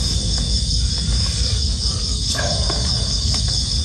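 Crickets chirping in a steady, high-pitched night chorus, with a few faint small clicks and rustles from food being handled in plastic containers.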